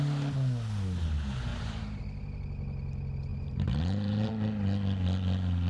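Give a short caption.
Fiat Cinquecento rally car's engine revving hard, its pitch climbing and falling again and again as the driver works the throttle and gears through slides on snow.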